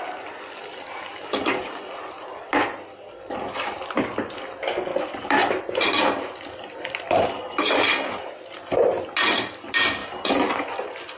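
Metal ladle scraping and knocking against the side of an aluminium pot while stirring a thick, wet curry, in a run of irregular strokes that starts about two and a half seconds in.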